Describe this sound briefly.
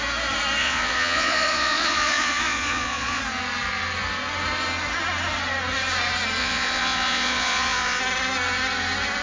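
Several radio-controlled 26 cc catamaran/tunnel-hull racing boats' two-stroke petrol engines running at high revs, their overlapping whines wavering up and down in pitch.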